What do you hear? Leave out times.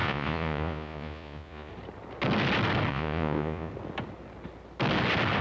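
Field artillery firing and shells bursting.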